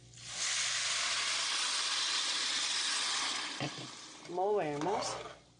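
Water poured into a hot metal pot of oil-toasted rice and sausage, hissing and sizzling loudly for about three and a half seconds, then dying down. A single sharp knock near the end of it.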